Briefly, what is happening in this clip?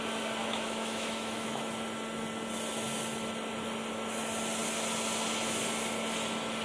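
Steady electrical hum, with a few faint light clicks early on as foam pieces are set down.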